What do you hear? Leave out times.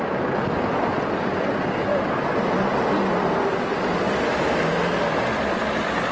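Steady city street traffic: a continuous wash of car and bus engines.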